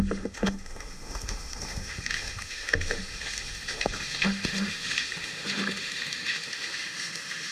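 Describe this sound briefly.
Underwater ambience over a rocky reef: a steady crackling fizz of countless tiny clicks, heard through an action camera's waterproof housing, with scattered low knocks and bumps from the diver's movement.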